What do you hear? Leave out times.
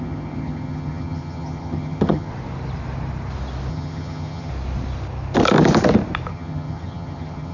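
White PVC-pipe Cornbowl pins struck by a thrown bean bag: a loud clatter of hollow plastic pins knocking together and onto the wooden board.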